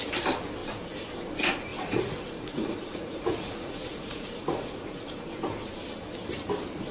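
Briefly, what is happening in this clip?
Kitchen knife cutting and peeling onions on a wooden chopping board: scattered light taps and knocks.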